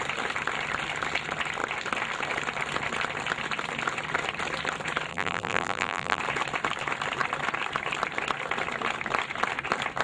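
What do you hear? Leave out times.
A crowd of people clapping steadily, a minute of applause held as a tribute after a minute of silence.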